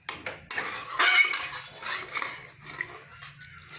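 Steel spatula scraping and knocking against the bottom of a metal kadai while stirring potato halwa in milk: a couple of clicks at the start, then continuous scraping strokes. These are loudest a little over a second in and ease off near the end.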